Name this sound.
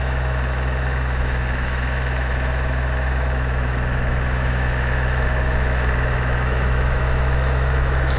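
tractor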